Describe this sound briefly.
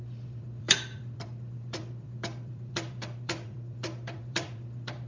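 Wooden drumsticks tapping out a snare drum part: sharp, dry strokes in an uneven rhythm.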